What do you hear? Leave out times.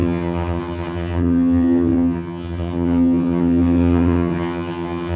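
Enduro dirt bike engine under hard riding.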